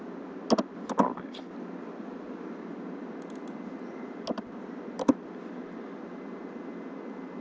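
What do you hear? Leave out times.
Computer mouse clicks and keyboard key presses: scattered sharp clicks, some in quick pairs, over a steady faint hiss.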